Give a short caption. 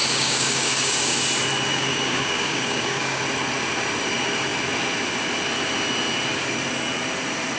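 Haas TM-1 CNC vertical mill running a program: a steady machine whine with several held tones over the hiss of the spindle and coolant spray as it cuts.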